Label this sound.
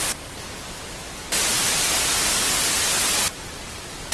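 TV static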